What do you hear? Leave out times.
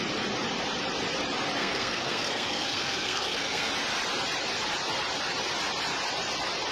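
Jet engines of a US military transport plane running as it rolls down the runway, heard as a loud, steady roar mixed with rushing wind on the phone's microphone.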